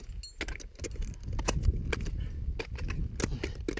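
Wind buffeting the camera microphone, a heavy low rumble that builds about a second in, with scattered sharp clinks and knocks of climbing gear: carabiners and the fixed summit chain.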